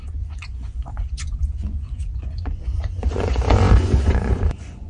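A person chewing a mouthful of a lettuce-topped burrito bowl, with small wet clicks. About three seconds in there is a louder stretch of rustling and scraping as the fibre bowl and fork are handled.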